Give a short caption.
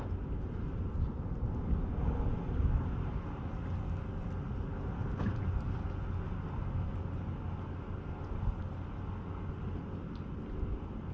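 Steady low rumble of wind buffeting the microphone in the open air over the sea.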